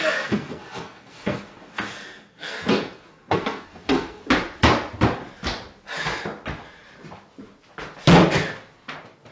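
Heavy stomping footsteps on wooden stairs, sharp thuds at an uneven pace of about one or two a second, with one much louder slam about eight seconds in.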